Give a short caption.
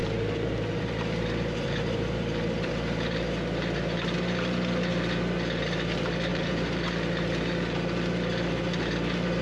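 Arbos 3055 tractor engine running steadily under load, pulling a disc harrow through wet ground, heard from inside the cab.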